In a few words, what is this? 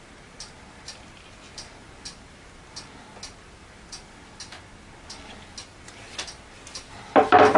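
clock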